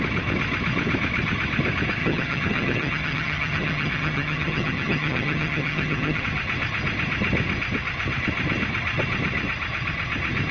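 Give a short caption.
Fishing boat's engine idling steadily, with a fast even pulsing that does not change.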